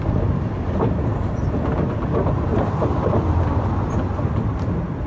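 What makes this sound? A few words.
vehicle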